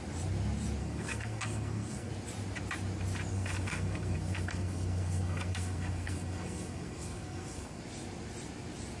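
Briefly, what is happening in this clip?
Stainless-steel deshedding tool raking through a dog's short double coat, heard as clusters of short, sharp scratchy clicks in strokes.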